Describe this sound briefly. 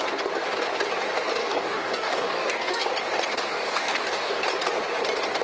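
1883 Hunslet narrow-gauge steam locomotive running along the line, a steady wheel-on-rail and running noise heard from its tender.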